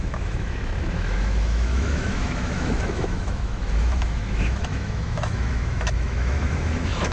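A Jeep's engine running as it drives an off-road trail: a steady low rumble under a wash of noise, with scattered short knocks and rattles.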